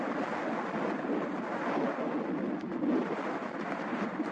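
Boeing 767-200 freighter taxiing on wet pavement: a steady rush of jet engine noise at low power, with no clear whine.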